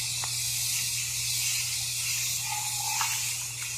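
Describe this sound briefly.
An aerosol spray paint can spraying in long, steady hisses onto the vise body.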